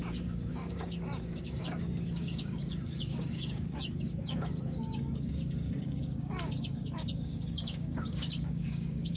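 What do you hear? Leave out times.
Birds chirping rapidly.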